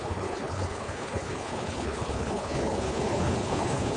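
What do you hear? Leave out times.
Ocean surf washing in with a steady, even rush.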